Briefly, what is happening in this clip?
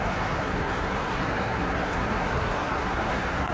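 Steady rush of distant city highway traffic on rain-wet roads, tyres and engines blending into one even wash of noise, with a few faint ticks over it.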